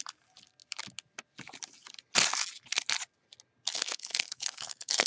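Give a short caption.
Foil trading-card pack wrappers crinkling and crackling as card packs are handled and opened by hand.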